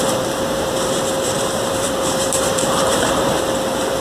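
A faint, steady hum, one constant tone over low room noise, with a single light click about two and a half seconds in.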